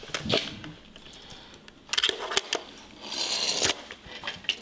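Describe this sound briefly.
Diecast toy cars clicking and clattering against the hard plastic of a car-carrier case as they are slotted into its compartments, with knocks and rattles of the case and its clear plastic cover being handled. Irregular small knocks throughout, none held for long.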